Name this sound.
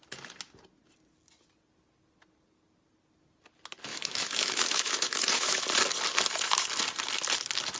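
chip bag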